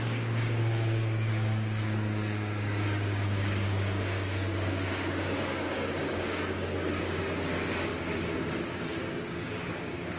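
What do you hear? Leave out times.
De Havilland Canada Dash 8 Q400 turboprop at takeoff power, its two Pratt & Whitney PW150A engines and propellers running.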